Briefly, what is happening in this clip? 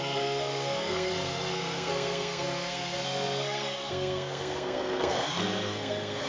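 Two-stroke Stihl chainsaw running at high revs while cutting into a block of western red cedar, its pitch dropping and rising with the load.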